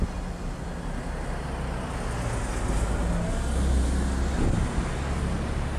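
Low, steady engine rumble that swells a little about halfway through.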